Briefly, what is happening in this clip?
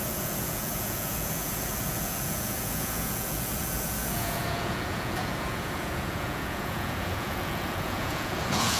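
Bystronic BySpeed Pro 3015 CNC laser cutter cutting sheet metal: a steady hiss from the cutting head with machine hum underneath.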